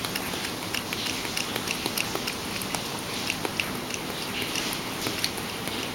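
Ragdoll cat lapping goat's milk from a stainless steel bowl: a steady run of small ticks from its tongue, about three a second.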